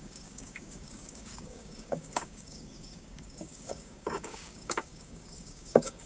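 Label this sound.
cleaver chopping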